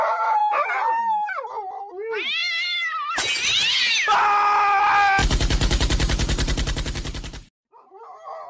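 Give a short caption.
Animal yowling calls that rise and fall in pitch.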